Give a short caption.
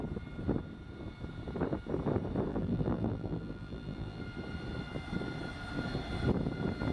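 Electric tram pulling into the platform and slowing: a steady multi-tone electric motor whine over a low rumble of wheels on rail.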